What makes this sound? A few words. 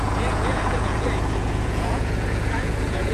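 diesel engine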